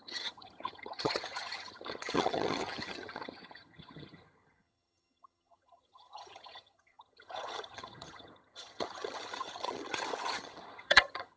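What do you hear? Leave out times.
Shallow stream water splashing and sloshing as a wader stirs the streambed with his feet and hands to drive fish into a bamboo-framed hand net, in several bouts with short pauses.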